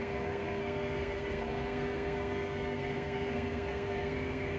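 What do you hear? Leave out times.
Engine of a snow-plowing vehicle running steadily while its front blade pushes snow, with a steady whine over the engine sound.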